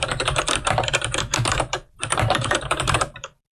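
Typing on a computer keyboard: two quick runs of key clicks with a brief break between them, stopping shortly before the end.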